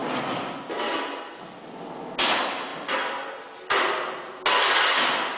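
A run of five sharp bangs about a second apart, each hard strike ringing out briefly before the next; the last three are the loudest.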